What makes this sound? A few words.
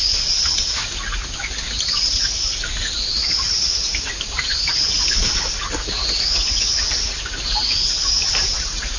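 animal call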